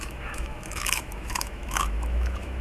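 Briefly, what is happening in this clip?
Close-up crunching and chewing of crispy deep-fried pork leg skin (crispy pata crackling): a run of sharp, irregular crunches.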